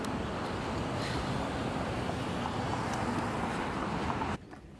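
Steady traffic noise of a busy city street, an even rumble and hiss with no distinct event standing out. It cuts off suddenly near the end to a much quieter background.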